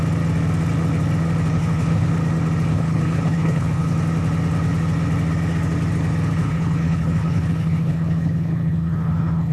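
Snowmobile engine idling, loud and steady, an even low hum with no change in speed.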